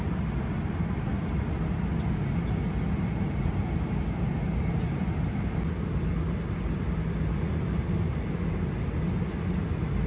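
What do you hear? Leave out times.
Steady noise inside the cabin of a Boeing 777-300ER airliner: engines and airflow.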